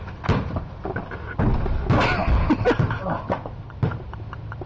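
Wind buffeting the microphone, with a run of sharp knocks and thumps on a concrete driveway and some laughter; the loudest, rumbling stretch comes in the middle.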